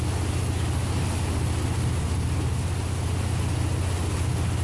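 Motorboat engine running steadily under way, a loud low drone with a fast even pulse, over the rush of the churning wake.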